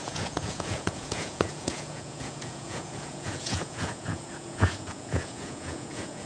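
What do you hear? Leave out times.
Kong rubber grooming brush stroked over a short-haired dog's coat.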